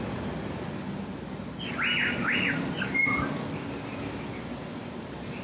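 A bird chirping: a brief run of a few quick high notes about one and a half seconds in, over faint background hiss.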